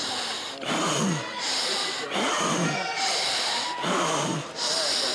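A man blowing up a large weather balloon by mouth. He takes sharp, gasping breaths in about every second and a half, with a long, hard blow into the balloon between each.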